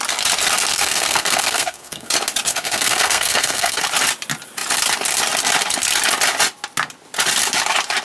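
Plastic bag of dried shiitake mushrooms crinkling, with the hard dried mushrooms rattling inside as they are shaken out into a bowl, in about four crackling bursts with short pauses between.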